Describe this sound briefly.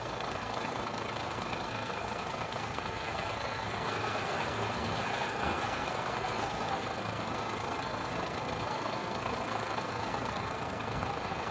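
CR70 diesel railcar running along the track, its engine and wheels heard through an open window as a steady rumble.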